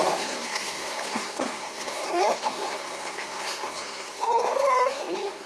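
Pit bull puppies whimpering: four or five short, faint whines that bend up and down in pitch, one longer near the end.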